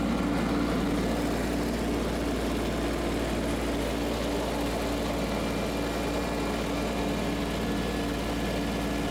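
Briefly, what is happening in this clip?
New Holland TC18 compact tractor's three-cylinder diesel engine running steadily.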